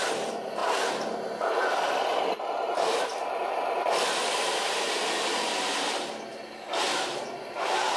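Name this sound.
RC tank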